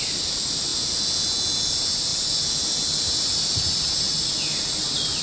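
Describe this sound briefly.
Insect chorus in swamp woodland.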